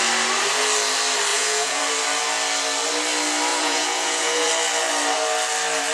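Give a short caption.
V8 engine of a hot rod pulling tractor running at high revs under full load as it drags the weight sled.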